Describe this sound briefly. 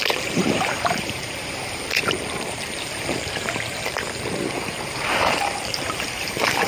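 Footsteps through wet, waterlogged grass.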